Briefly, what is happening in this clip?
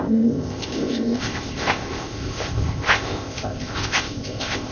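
Light clicks and knocks of plastic parts being handled as a Renault Mégane II steering-column combination switch is taken apart.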